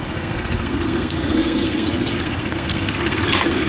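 Woodland ambience: a steady low rumble with a few faint bird chirps, and one short sharp rustle or click about three and a half seconds in.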